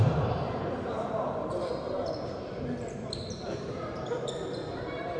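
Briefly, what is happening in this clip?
A basketball bouncing on a hardwood gym floor with hall echo.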